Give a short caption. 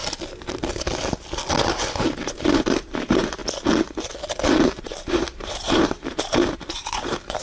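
A person chewing frosty, soft-frozen ice: a dense run of small, crisp crunches.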